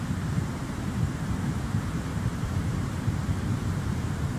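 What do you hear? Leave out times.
Mountain river in flood: a steady rush of fast, muddy water with a strong, deep rumble underneath, unchanging throughout.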